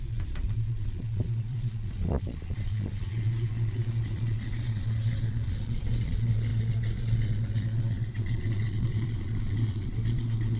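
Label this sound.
truck engine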